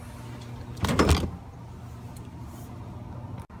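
Handling noise as the recording phone is moved: one short, loud rubbing scrape about a second in, over a steady low hum.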